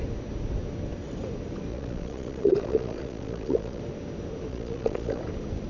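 Hooked carp, a koi–common carp hybrid, splashing at the water's surface as it is played on the rod, with a few short louder splashes about two and a half, three and a half and four and a half seconds in.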